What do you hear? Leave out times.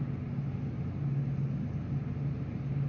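Steady low hum of a reef aquarium's water pumps, with the sound of water circulating.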